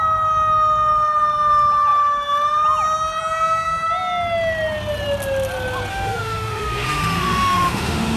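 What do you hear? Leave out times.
Emergency-vehicle sirens from a passing fire engine and other parade vehicles.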